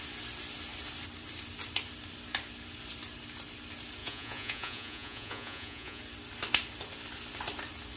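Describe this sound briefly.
Ribeye steak sizzling steadily as it sears on a Blackstone flat-top griddle.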